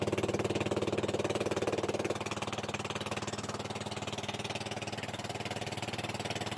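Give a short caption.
Motor of a small outrigger boat running steadily under way.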